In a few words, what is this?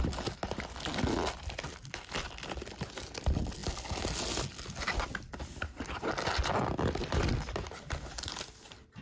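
plastic wrap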